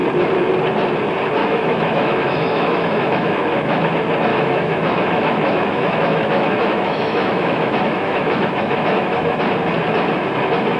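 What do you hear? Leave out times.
Death metal band playing live: distorted electric guitars, bass and drums blend into one dense, steady wall of noise. The recording is lo-fi and muffled, with the highs cut off.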